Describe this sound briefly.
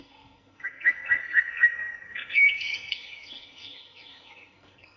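Birds chirping and singing in short phrases with brief pauses between them.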